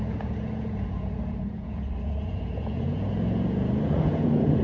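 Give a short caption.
Engine of an off-road 4x4 revving up and down.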